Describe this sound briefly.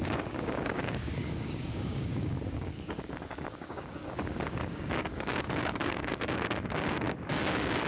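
Wind buffeting the microphone: a loud, gusting low rumble that swells and drops.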